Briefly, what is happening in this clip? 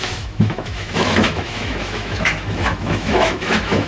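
Packaging being handled: a plastic bag rustling and cardboard and polystyrene foam packing scraping.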